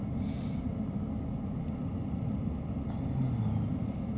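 Empty autorack railcars of a CSX freight train rolling past: a steady rumble of steel wheels on the rails, with a brief higher hiss about half a second in.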